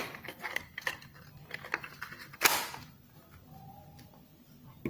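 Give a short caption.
Scattered plastic clicks and knocks as a small pull-cord mini food chopper's clear plastic bowl and white lid are handled and fitted together.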